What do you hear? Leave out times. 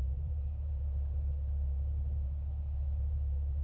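Off-road 4x4's engine running at low revs.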